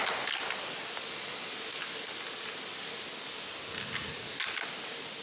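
The echoing tail of a 6.5 Creedmoor rifle shot dying away, followed by sharp metallic clicks of the bolt being worked about half a second in and again near the end, with a steady insect chirring underneath.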